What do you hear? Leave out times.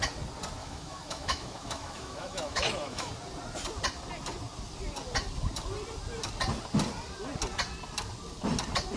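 Antique machinery running.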